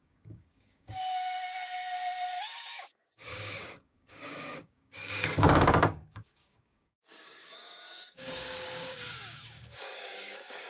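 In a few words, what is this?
cordless drill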